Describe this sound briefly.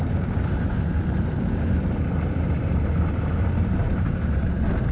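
Steady low rumble of a moving vehicle's engine and tyres, heard from inside the vehicle.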